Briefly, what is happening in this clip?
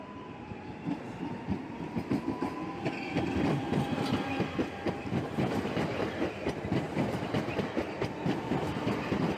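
Two coupled PESA Acatus Plus (EN64) electric multiple units pulling out and passing close by, wheels clattering over the rail joints.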